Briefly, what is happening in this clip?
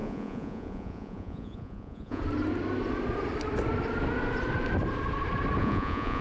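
Hub motor of a Juiced HyperScrambler 2 e-bike whining under a low rumble of riding noise. The whine sinks and fades as the bike slows.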